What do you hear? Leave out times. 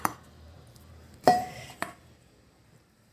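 Wooden spatula knocking against a stainless steel bowl as semolina halwa is scooped off the pan into it.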